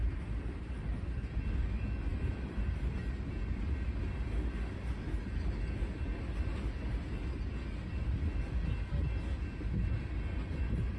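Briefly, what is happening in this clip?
Freight train tank cars rolling past: a steady low rumble of steel wheels on rail.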